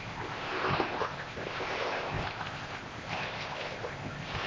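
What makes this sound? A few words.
waves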